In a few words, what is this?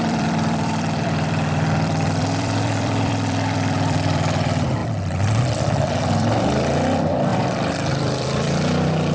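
car engine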